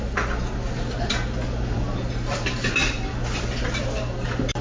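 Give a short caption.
Metal serving spoons and tongs clinking against stainless steel buffet pans: a few scattered knocks.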